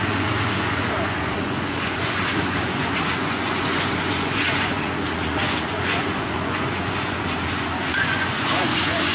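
A steady low mechanical hum with background voices, with no clear single event standing out.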